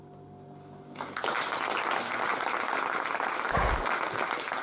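A short hush of room tone with a faint steady hum, then an audience breaks into applause about a second in and keeps clapping. One loud thump stands out about four seconds in.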